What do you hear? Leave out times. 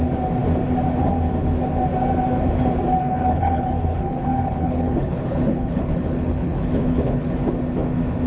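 Running noise of a Sangi Railway Hokusei Line narrow-gauge (762 mm) electric train heard from inside the carriage: a steady hum over a rumble, with the wheels clattering and knocking on the track.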